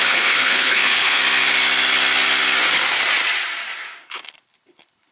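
Corded electric drill running at full speed as it bores into a painted wall, then stopping about two and a half seconds in and winding down to silence within about a second.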